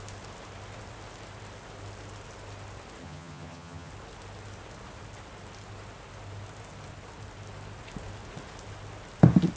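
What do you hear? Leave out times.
Steady rain falling, with a low steady hum underneath.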